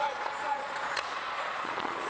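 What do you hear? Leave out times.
Ice hockey in play: a steady scrape of skates on the ice, with many sharp clacks of sticks and puck.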